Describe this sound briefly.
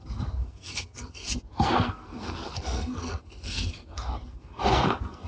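Hands crushing and rubbing a soft, dyed cement block over loose powder. It makes irregular dry crunches and scrapes as the block breaks apart and crumbs fall.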